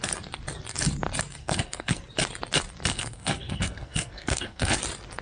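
Wood campfire crackling, with sharp irregular pops several times a second, while its burning logs and embers are poked and pushed about with a stick.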